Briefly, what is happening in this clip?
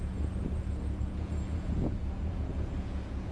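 Steady low rumble of ship engines with wind buffeting the microphone.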